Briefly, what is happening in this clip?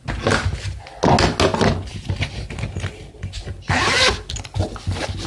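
Handling noise close to the phone's microphone: a series of sharp rubs, clicks and scrapes.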